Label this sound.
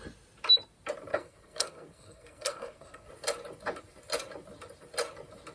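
sewing machine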